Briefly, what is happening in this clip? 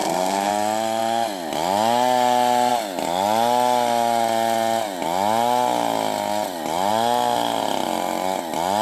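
Stihl 070 two-stroke chainsaw ripping lengthwise through a trembesi (rain tree) log.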